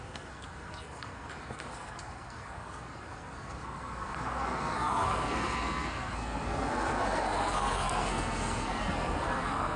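Road traffic: two cars passing on a nearby road, the tyre and engine noise swelling and fading one after the other over about six seconds.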